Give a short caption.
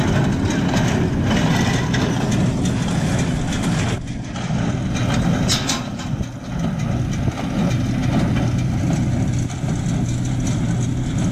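Tractor engine running steadily while pulling a New Holland small square baler through hay windrows, the engine's low hum mixed with the baler's machinery noise.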